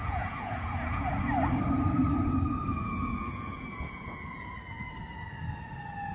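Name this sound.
fire truck siren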